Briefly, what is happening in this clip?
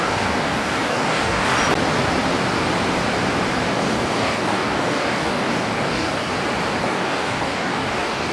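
Ocean surf breaking and washing ashore: a steady rush of wave noise whose tone shifts slightly a couple of times.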